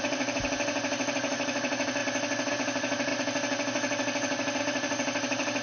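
Small air compressor running steadily with a rapid, even pulse, feeding a spray gun that is spraying varnish onto a wooden cabinet.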